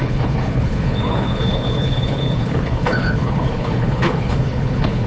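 Steady low rumble of commercial kitchen equipment and ventilation at a fast-food breakfast grill, with a few sharp clicks of metal tongs against the grill in the second half. A thin high beep sounds for about a second and a half starting about a second in.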